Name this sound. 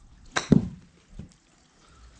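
golf shot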